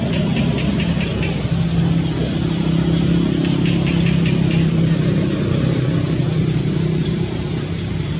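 A steady engine hum, swelling a little in the middle. Two short runs of quick, high chirps sound over it, near the start and about three and a half seconds in.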